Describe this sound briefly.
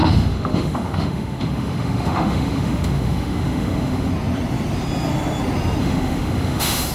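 Hidromek HMK 500LC excavator's diesel engine running steadily as it digs rock.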